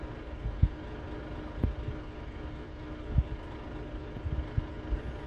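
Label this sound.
bus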